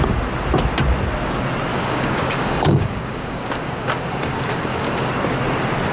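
A car's engine running steadily, with several short clicks and knocks and one heavier thump about two and a half seconds in.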